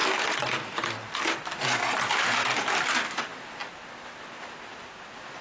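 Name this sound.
parchment paper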